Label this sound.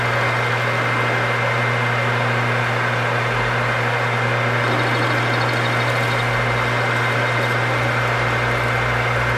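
lathe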